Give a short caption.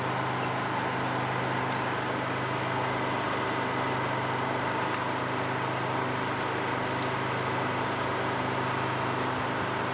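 Detroit Diesel engine driving a Frick circular sawmill, running steadily with the saw not cutting.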